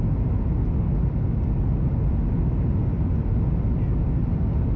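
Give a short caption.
Steady low rumble of a jet airliner's engines and rushing air, heard inside the passenger cabin during flight, with a faint steady hum on top.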